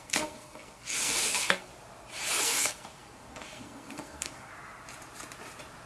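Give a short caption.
Plastic vacuum-cleaner extension wand being handled: a sharp click.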